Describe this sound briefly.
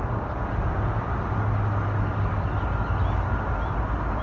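Steady low outdoor rumble.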